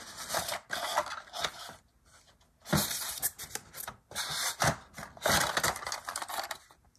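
Plastic HO-scale model coaches being handled and slid out of a styrofoam packing tray: irregular rubbing and scraping of foam and plastic, with two sharp knocks partway through. It stops shortly before the end.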